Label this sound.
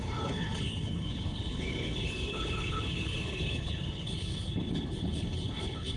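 traffic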